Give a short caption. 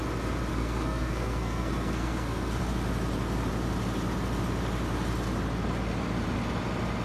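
Kubota MU5501 tractor's four-cylinder diesel running steadily under load, driving a wheat thresher through its PTO, with the thresher's drum and fan whirring as wheat is fed in.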